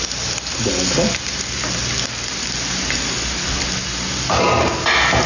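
Meatballs and onions frying in oil in a nonstick pan, a steady sizzle with a plastic spatula stirring and scraping. There is a loud clatter about four and a half seconds in as the camera tripod is nearly knocked over.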